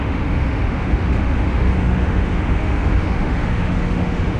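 Steady rumble and hiss of vehicle noise, with no distinct events, as a CPTM electric commuter train comes in along the curve toward the platform.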